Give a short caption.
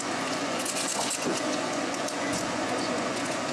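Crinkling and tearing of plastic seasoning sachets and foil lids as cup ramyeon is prepared, a dense run of small crackles and rustles over a steady low hum.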